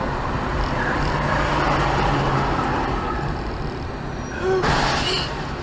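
Steady road and engine noise heard from inside a moving car, then a single sharp, loud crash about four and a half seconds in as a truck hits a bus just ahead.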